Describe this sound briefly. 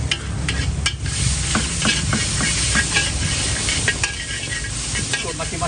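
Metal spatula scraping and clanking against a large wok as fried noodles are stir-fried, with a steady sizzle of the frying underneath.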